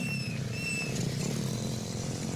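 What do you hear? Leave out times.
Motor scooter engines running on the move, with wind buffeting the handlebar-mounted phone microphone.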